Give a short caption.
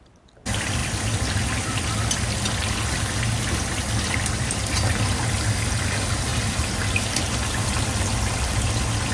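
Rolls shallow-frying in hot oil in a frying pan.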